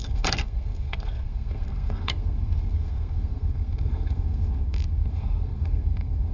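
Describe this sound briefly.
Handling noise of fishing tackle and clothing.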